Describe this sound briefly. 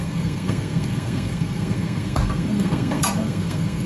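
Steady low kitchen background hum around a hot griddle.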